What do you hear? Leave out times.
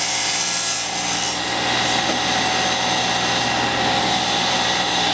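Table saw running and ripping a long wooden board lengthwise along the fence.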